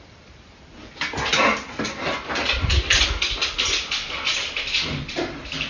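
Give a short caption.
Yellow Labrador retriever scrambling off across a hard floor.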